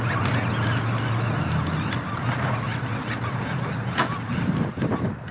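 A steady low motor drone with wind rushing over the microphone, and a few sharp knocks about four to five seconds in.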